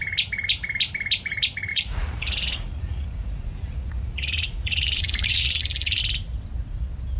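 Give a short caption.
Cambodian tailorbird singing.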